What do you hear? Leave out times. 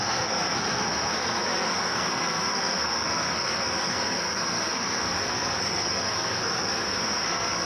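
Steady chorus of field crickets, one continuous high-pitched trill without a break, over a steady low background noise.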